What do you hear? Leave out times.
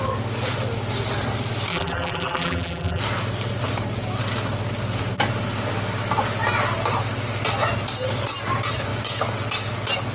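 Shredded cabbage stir-frying in a wok, sizzling as a metal slotted spatula scrapes and tosses it, over a low steady hum.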